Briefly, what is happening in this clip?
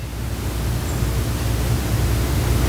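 Steady hiss with a low hum underneath, slowly getting louder: the room tone and electrical noise of the recording and sound system, with no speech.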